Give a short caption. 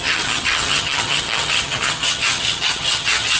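Sandpaper held in the hand rubbing back and forth over a wooden stool seat, sanding with the grain in quick, even rasping strokes.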